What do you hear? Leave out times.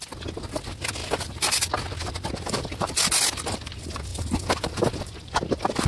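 Hands pressing and smoothing headliner fabric onto a glued headliner board: faint scattered pats, taps and rustles of the fabric, with a few short hissy swishes.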